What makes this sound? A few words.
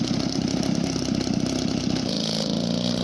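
model airplane engine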